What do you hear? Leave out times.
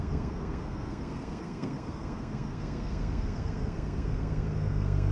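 City street noise heard from a moving bicycle.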